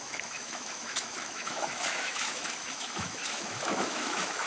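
Feet splashing and wading through a shallow, stony stream, over the steady flow of the water; the splashing starts about two seconds in.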